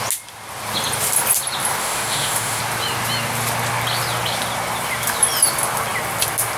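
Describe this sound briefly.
Outdoor ambience with small birds chirping in short calls, broken by several sharp clicks.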